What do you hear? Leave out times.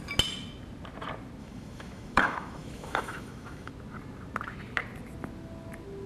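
Small ceramic or glass items being handled, clinking and knocking several separate times.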